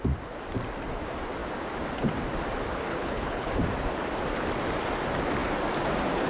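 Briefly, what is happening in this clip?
River water rushing and splashing around a paddled canoe, with wind rumbling on the microphone and a few sharp knocks.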